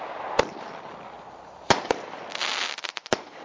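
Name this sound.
fireworks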